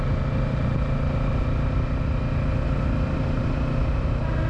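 2023 Kawasaki Ninja 650's parallel-twin engine running steadily while the bike is ridden, a low rumble that holds level throughout.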